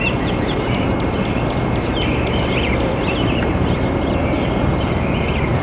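Several songbirds singing in the pre-dawn chorus: many quick chirps and short rising and falling notes overlapping, over a steady low hiss.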